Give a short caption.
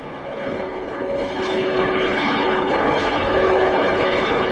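Many large church bells pealing together, struck over and over with their ringing tones overlapping.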